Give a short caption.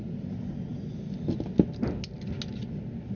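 Hard plastic clicks, taps and knocks as the plastic casing of a Hubsan Zino drone battery is handled and pried at with a small screwdriver.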